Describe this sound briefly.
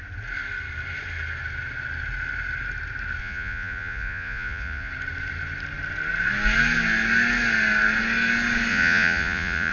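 Snowmobile engine running while riding through deep powder, its pitch rising and falling with the throttle.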